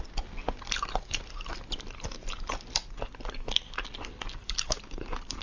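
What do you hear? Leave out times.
Eating raw soy-marinated black tiger prawns: fast crackling and crunching of prawn shells with chewing, throughout.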